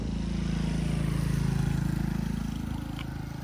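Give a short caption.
An engine passing close by.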